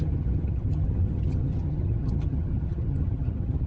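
Steady low rumble inside a car's cabin, with a few faint light clicks.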